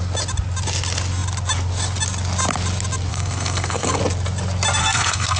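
Steel spade digging into soil: scraping and crunching of earth with scattered short knocks, the sharpest about halfway through, over a steady low hum.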